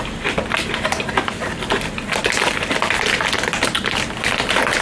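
Plastic snack bag crinkling in the hands, an irregular run of crackles and rustles as the bag of biscuits is folded and pushed back into its small cardboard box.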